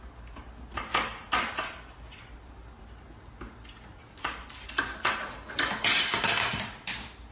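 Wooden kitchen cabinet doors rattling and knocking as a cat tugs at the handles, which have a utensil slid through them as a makeshift lock. There is a short run of clattering knocks about half a second in, then a louder cluster from about four to six and a half seconds in.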